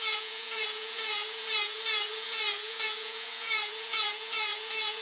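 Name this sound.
rotary tool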